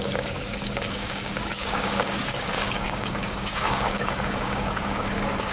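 Shrimp-stuffed fig koftas deep-frying in hot mustard oil in an aluminium karai: a steady sizzling hiss with scattered crackles and pops. It flares up about two seconds in and again near four seconds, as more koftas go into the oil.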